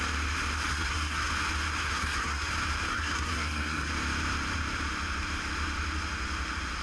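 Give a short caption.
Kawasaki KLR650's single-cylinder engine running at a steady road speed, under heavy wind rumble on the microphone.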